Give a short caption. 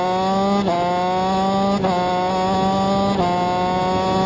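A shifter kart's two-stroke engine heard from onboard at racing speed. It revs up through the gears in quick upshifts, each a short rising whine that breaks and climbs again, and it drops back with a rougher note when braking and downshifting for corners. This pattern repeats several times.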